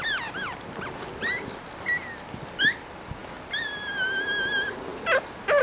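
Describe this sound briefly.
Newborn puppies squeaking and whimpering: a string of short high-pitched cries.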